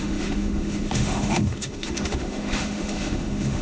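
Bow-mounted electric trolling motor humming steadily on a bass boat, with low wind rumble on the microphone. Short knocks on the boat deck come about a second in, the loudest about one and a half seconds in.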